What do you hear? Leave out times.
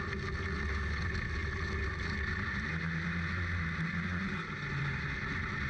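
A 500 Open outlaw kart's engine racing, heard loud from the cockpit. Its pitch rises and falls again and again as the kart accelerates and backs off through the turns of the dirt oval.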